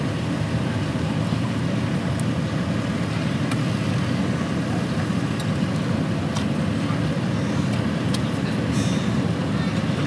Recordist: Saso Puckovski
Description: Recorded on a clear day. Harbour sounds, people talking and industrial noises. Recorded with ZOOM H2N Handy Recorder.